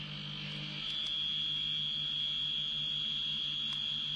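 CNC turn-mill machine cutting a metal shaft with a spindle-mounted milling cutter: a steady high-pitched cutting whine that comes in strongly about a second in, over a low machine hum that pulses evenly.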